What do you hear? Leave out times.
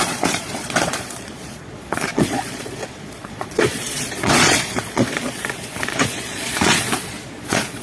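A pole-mounted blade chopping and prying the old frond bases off an oil palm trunk: irregular sharp cracks and crunches, some in quick clusters, with rustling of the cut palm fronds.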